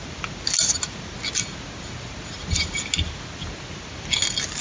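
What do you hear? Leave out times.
A thin sheet-metal battery clamp being bent back into shape by hand: a string of short, sharp metallic clicks and scrapes with pauses between, about eight in all.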